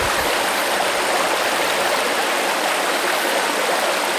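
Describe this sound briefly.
Mountain stream running into a rock pool: a steady rush of water.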